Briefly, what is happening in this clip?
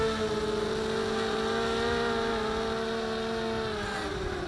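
Blade 200QX quadcopter's four brushless motors and propellers whining steadily, heard from the camera mounted on the quadcopter.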